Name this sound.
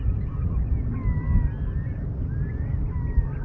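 bird flock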